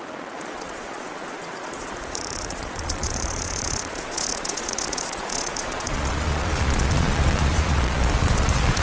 Utena, Lithuania - birch bark
stalking through the frozen march I encountered some strange flipping-flopping sound. After short investigation I discovered that it is produced by half torn-off birch bark rapidly waving in the blizzard
19 February 2012